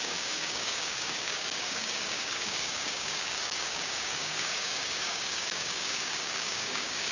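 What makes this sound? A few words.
stream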